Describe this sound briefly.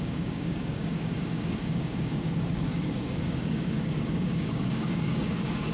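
Truck engine and road noise heard from inside the cab while driving.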